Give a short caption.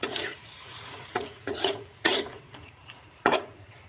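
Raw prawns sizzling in hot oil in a wok.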